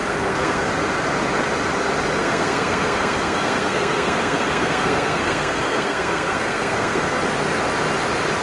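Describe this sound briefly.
Steady rumble and road noise from inside a moving car driving alongside a moving freight train, with the train's running noise mixed in.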